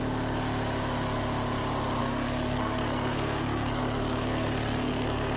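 Quad (ATV) engine running at a steady pace while the quad is ridden, with no revving.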